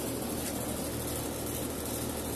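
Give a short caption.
2017 Rheem Classic central air conditioner's outdoor condensing unit running in cool mode: a steady hum from the compressor and condenser fan, with held low tones.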